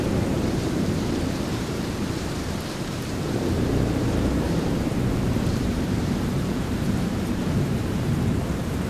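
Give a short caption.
Designed ambient soundscape of deep thunder-like rumbles and rain-like hiss, swelling and ebbing in slow waves.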